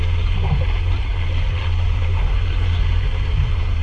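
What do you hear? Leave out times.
Rigid inflatable boat's engine running steadily as a low drone, under a hiss of wind and water.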